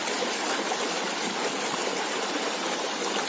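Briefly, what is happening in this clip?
Steady rush of a flowing stream, an even wash of water noise.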